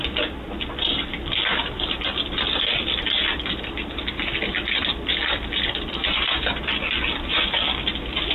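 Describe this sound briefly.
Plastic packaging of a diamond-painting kit crinkling and rustling as it is handled and the canvas is unrolled, in irregular bursts.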